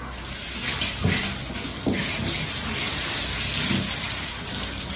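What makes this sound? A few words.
shower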